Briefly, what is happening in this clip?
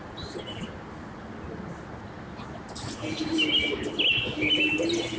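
Handcuffs clinking and ratcheting, picked up by a phone left recording during an arrest.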